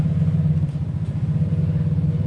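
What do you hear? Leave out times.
A steady, loud low mechanical hum with a fast, even pulse.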